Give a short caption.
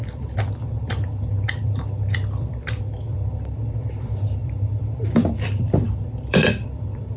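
Eating crispy croffles with ice cream: a knife and fork crunch through the crisp waffle crust.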